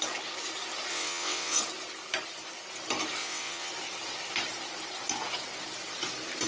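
Ground beef in tomato juice sizzling steadily in a frying pan while a metal spoon stirs it, scraping and clinking against the pan about seven times.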